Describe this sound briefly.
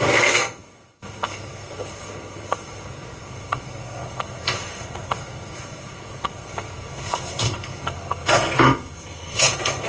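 Hands rubbing and smoothing paper tape down over the lagging of a small model steam engine boiler.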